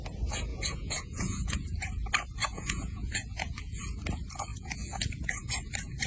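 A cat licking and chewing at its own paw close to the microphone: quick, irregular wet clicks, several a second, over a steady low rumble.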